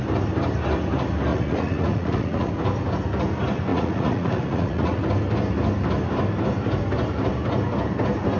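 Powwow drum group playing a fast, steady beat for the men's fancy dance.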